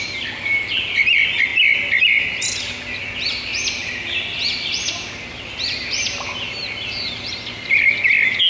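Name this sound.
bird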